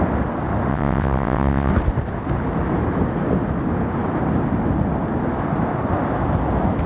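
Rough sea surf breaking against a rocky shore: a steady, low wash of waves with no distinct single crashes standing out.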